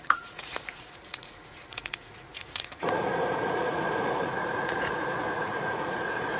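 Crinkling of a plastic sauce packet and small clicks as sauce is poured into a glass bowl. About three seconds in, a steady hiss with a faint high whistle starts: a portable gas stove burner running under a pan.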